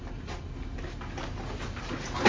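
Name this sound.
door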